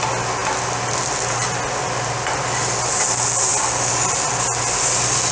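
Banana pancake batter sizzling in hot oil in a non-stick frying pan, with a faint click of a metal spatula as the pancakes are turned. The sizzle grows louder from about three seconds in.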